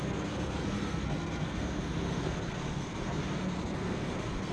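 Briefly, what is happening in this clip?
A four-wheel-drive vehicle's engine running steadily on a trail.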